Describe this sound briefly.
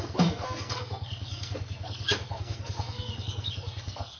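Chickens clucking, with scattered short calls and sharp clicks.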